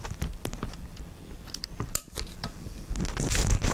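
Handling noise from the camera being picked up and carried: scattered small clicks and knocks, one sharp click about two seconds in, then rustling near the end.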